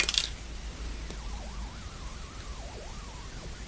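A quick cluster of small clicks from glass seed beads in a small plastic dish as a needle picks them up, followed by faint handling sounds.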